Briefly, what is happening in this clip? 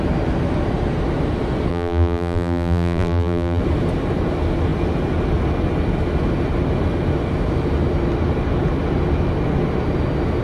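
Steady rushing airflow and engine noise inside an Airbus A330-200's flight deck, descending on approach, with a few faint ticks.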